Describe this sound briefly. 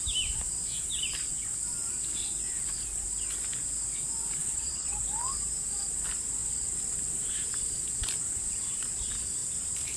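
Insects trilling in a steady high-pitched evening chorus, with occasional short bird chirps.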